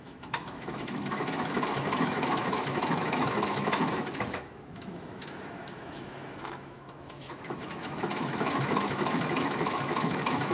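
Heavy-duty 204 102 MD decorative-stitch sewing machine for upholstery and leather, stitching a strap in two runs of about four seconds each with a short pause between, the needle going with a rapid, even clatter.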